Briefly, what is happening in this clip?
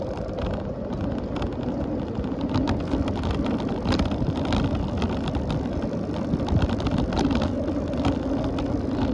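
Sound of a bicycle being ridden: a steady noisy rush of tyres and air.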